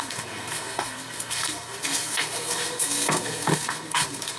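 Light knocks and taps of a broad kitchen knife against a chopping board and a plastic tub as chopped chilies are scraped off the blade, about six scattered clicks.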